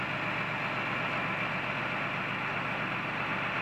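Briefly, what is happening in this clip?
John Deere 8400 tractor's six-cylinder diesel engine running steadily at an even speed.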